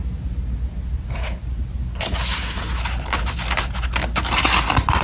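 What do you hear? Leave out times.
A page of a picture book being turned by hand.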